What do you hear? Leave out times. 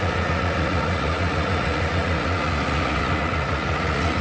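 Crawler bulldozer's diesel engine running steadily as the machine works and backs up a sandy riverbank.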